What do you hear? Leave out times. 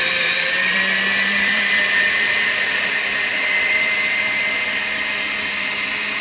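Electric stand mixer running at top speed, its whisk beating a sponge-cake batter until it is thick and pale.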